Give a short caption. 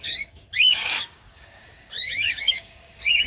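A flock of cockatiels chirping and calling, in short bursts of quick repeated chirps, with a few soft low thuds among them.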